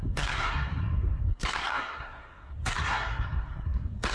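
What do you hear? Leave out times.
Weco Pyrocracker firecrackers (China crackers) exploding one after another.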